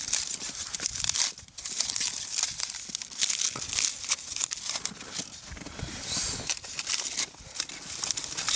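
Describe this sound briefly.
Aluminium foil crinkling and tearing as it is peeled by hand off potatoes baked in the embers, a dense run of small crackles.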